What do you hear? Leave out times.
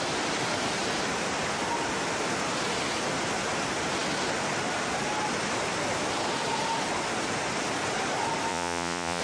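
Waterfall: a steady, even rush of water falling over rock.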